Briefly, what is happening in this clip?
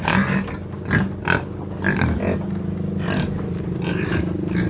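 A group of domestic pigs grunting and feeding at a trough, with irregular short grunts and snuffles.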